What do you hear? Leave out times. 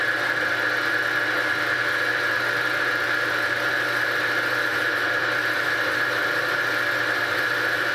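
Rambold turret lathe running steadily with a high-pitched whine while a turret tool, fed by the capstan handle, cuts a knuckle bushing from bar stock.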